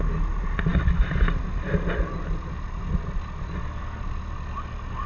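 Light aircraft's piston engine running steadily at taxi power, heard from inside the cabin, with a few short knocks about half a second in.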